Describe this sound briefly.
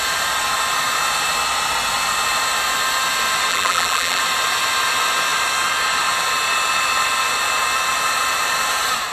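Electric heat gun running steadily: a constant blowing rush with a faint steady whine, as it heats a shrink-wrap grip sizer on a racquet handle.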